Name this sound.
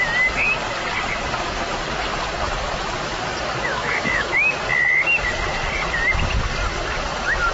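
stream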